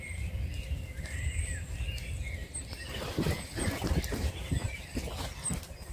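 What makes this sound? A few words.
poncho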